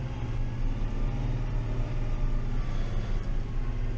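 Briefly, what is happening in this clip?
Massey Ferguson 5440 tractor's diesel engine running and revving, heard from inside the cab, its pitch rising and falling as the throttle changes.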